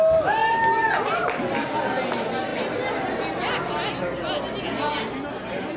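Several people talking at once in a large hall. In the first second and a half one voice draws out two long, held notes before the overlapping chatter takes over.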